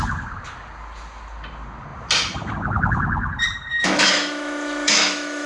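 Long ramp board being shifted against a metal car lift: two spells of scraping and rumbling, then from about four seconds in a loud, steady squeal in two stretches, like stick-slip between the board and the lift.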